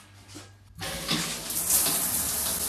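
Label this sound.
shower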